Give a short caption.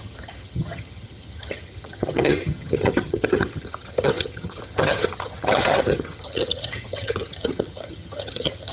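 Cane Corso dog chewing and biting into crusty bread, with irregular crunches of the crust, some loud, and quieter gnawing in between.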